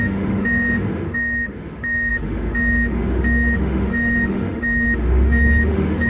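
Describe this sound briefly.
Reversing alarm of a John Deere 670GP motor grader beeping steadily over its running diesel engine as the grader backs up. Both grow louder as it comes closer.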